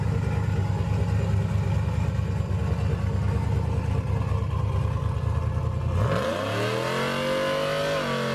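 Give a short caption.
Pickup truck engine rumbling at low revs.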